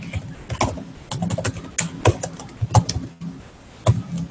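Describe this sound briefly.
Typing on a computer keyboard: irregular keystrokes in short quick runs with brief pauses between them.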